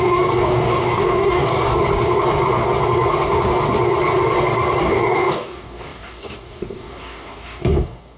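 KitchenAid tilt-head stand mixer running steadily as its dough hook kneads a sticky pretzel dough; the motor cuts off suddenly about five and a half seconds in. A sharp knock and a couple of lighter clicks follow near the end.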